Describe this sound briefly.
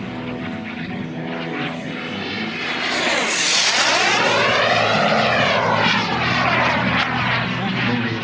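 Radio-controlled model jet with a tuned P180 gas turbine making a fast pass.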